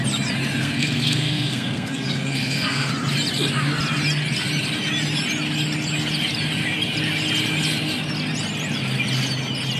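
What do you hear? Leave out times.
A large flock of red-winged blackbirds calling together from the treetops: a dense, unbroken chorus of overlapping squeaky, chattering calls.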